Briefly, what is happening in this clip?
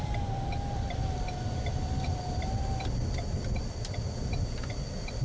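Ford Ranger Wildtrak's 3.2-litre five-cylinder diesel idling, heard from inside the cab as a steady low rumble.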